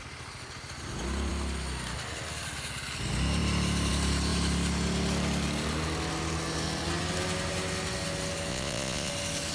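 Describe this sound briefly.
Road vehicle engine pulling away.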